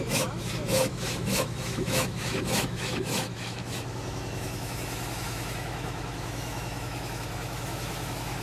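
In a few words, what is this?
handsaw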